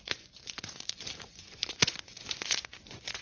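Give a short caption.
Bare hands crushing and crumbling blocks of plain gym chalk (magnesium carbonate): irregular dry crunches and sharp snaps as the chunks break into powder, with a few short pauses between handfuls.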